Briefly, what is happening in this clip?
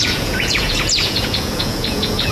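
Ambient African bush: scattered short bird chirps and calls over a steady, high insect buzz with a rapid, even pulsing trill.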